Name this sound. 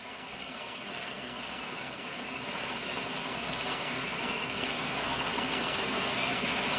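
tractor engine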